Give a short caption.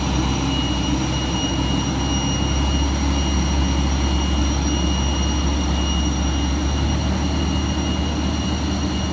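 Steady high-pitched jet turbine whine over a low rumble from a Boeing 747-400 on pushback.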